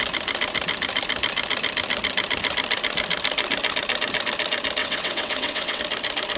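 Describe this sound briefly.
Treadle-driven Singer sewing machine running at a steady speed, its needle and mechanism clattering in a rapid, even stitching rhythm.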